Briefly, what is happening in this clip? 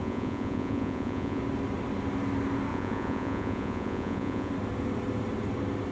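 Steady engine and tyre noise heard from inside a vehicle's cab while cruising on a motorway: an even road rush with a low, steady hum.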